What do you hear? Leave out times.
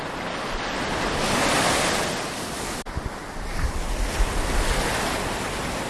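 Ocean waves lapping on the shore.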